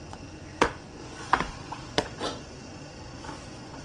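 A kitchen utensil tapping sharply against a dish four or five times, about half a second in and over the next second and a half, while spice is added to mashed potato.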